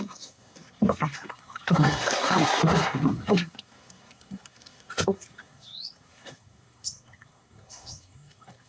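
Knocks and a rush of sloshing water with dull thuds as the fish catch is handled into a container, then a sharp click and a few short bird chirps.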